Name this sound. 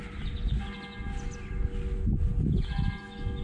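church bell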